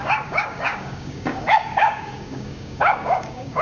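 Dog barking in quick runs of short, sharp barks, three bouts in a few seconds.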